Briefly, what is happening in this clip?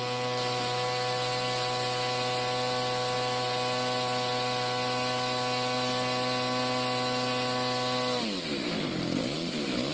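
A radio-controlled model aircraft's engine and propeller running on the ground.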